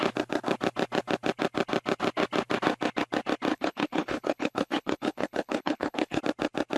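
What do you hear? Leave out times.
A 'Hack Shack' spirit box, a modified portable radio, sweeping continuously through stations.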